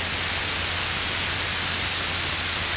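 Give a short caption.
Robinson R22 helicopter in steady flight: a loud, unchanging rush of wind on the microphone over a steady low drone from the rotors and engine.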